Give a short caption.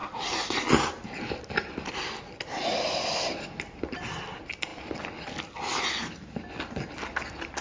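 A man biting into a braised egg and chewing it with rice: wet mouth and chewing sounds in short bursts, with light clicks of chopsticks against a ceramic bowl.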